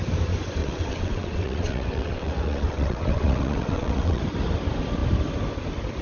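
Wind buffeting the microphone: an uneven low rumble with no clear tone, under faint outdoor background noise.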